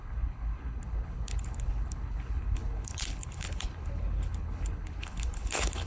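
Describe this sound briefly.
Thin clear plastic wrapper being pulled off a ball on a stick.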